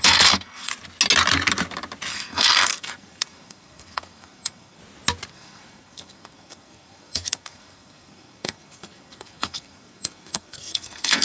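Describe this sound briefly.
Hobby side cutters snipping plastic model parts from the sprue, a string of sharp clicks.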